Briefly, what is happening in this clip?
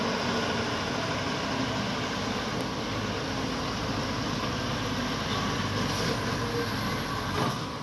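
Road traffic at a curve.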